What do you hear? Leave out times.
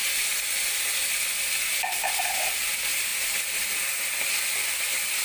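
Diced bacon, garlic and cream frying in a nonstick pan while being stirred.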